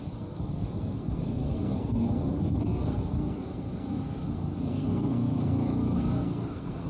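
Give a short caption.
Low background rumble that swells and fades a few times.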